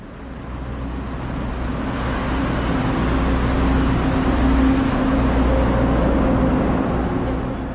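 Passenger train running past close along a station platform: a rumble of wheels on the rails that builds to its loudest about three and a half to four and a half seconds in and then eases, with a steady hum underneath.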